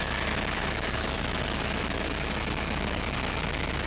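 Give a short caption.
Helicopter cabin noise in flight: the steady, dense din of the rotor and engine with a heavy low rumble, a rapid rotor chop, and a faint steady high whine.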